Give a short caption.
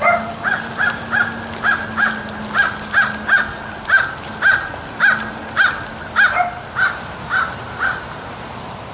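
Crows cawing.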